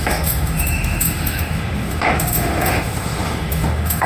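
Wooden spatula stirring and fluffing cooked brown rice upma in a stainless steel pressure cooker, with two soft knocks against the pot, one about two seconds in and one near the end, over a low steady hum.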